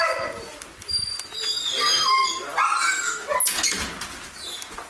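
A dog whining in several short, high-pitched calls. A sharp knock comes about three and a half seconds in.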